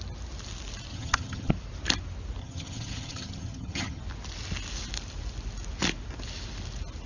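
Soft clay pressed and poked by fingers into clear slime, giving faint squishy sounds and a handful of sharp little pops and clicks spread a second or two apart, the loudest just under two seconds in.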